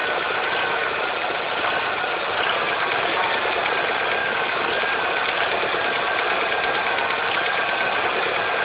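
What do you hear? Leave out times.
Daewoo SOHC car engine idling with a steady mechanical clatter.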